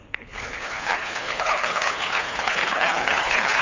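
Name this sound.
applause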